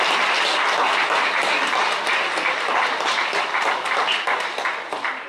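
Audience applauding, many hands clapping together; it dies away near the end.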